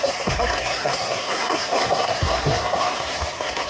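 Weighted sled dragged along tarmac: a continuous gritty scraping with small clicks, broken by a few dull thumps.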